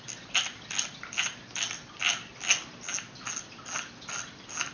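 Front drag knob of a Shimano Aernos 4000 spinning reel being screwed down by hand, its drag clicker ratcheting in short runs of clicks about two to three times a second. The drag is being tightened, which also locks the spool back onto the reel.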